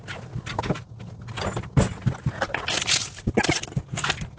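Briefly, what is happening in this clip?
Irregular knocks, scrapes and rustling as Rockwool stone-wool insulation batts are handled and cut to size for the wall cavities.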